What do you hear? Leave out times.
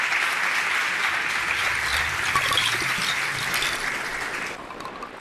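Audience applauding steadily.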